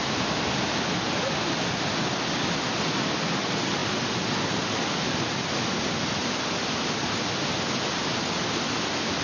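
Smoo Cave's underground waterfall, the Allt Smoo burn, plunging into the cave chamber, heard close up: a loud, steady, unbroken rush of falling water.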